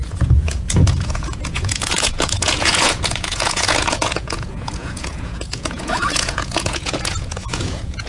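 A 2020 Contenders Football hobby pack's foil wrapper being torn open and crinkled. The tearing is loudest from about one and a half to three and a half seconds in, with softer crinkling near the end as the cards come out.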